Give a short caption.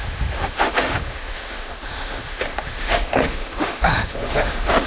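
Ibis Mojo HDR 650 mountain bike descending a dirt singletrack: a constant low rumble of wind and trail noise on a chest-mounted camera, broken by frequent rattles and knocks from the bike over roots and ruts.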